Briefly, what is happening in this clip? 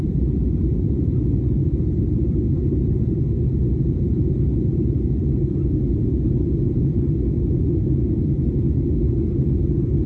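Jet airliner cabin noise in flight shortly after takeoff, heard from a window seat over the wing: engine and airflow noise as a steady, loud low rumble.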